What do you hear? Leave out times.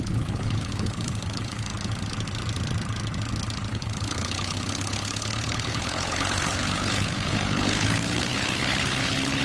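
Light plane's engine and propeller running as an American Legend J-3 Cub on amphibious floats taxis on grass.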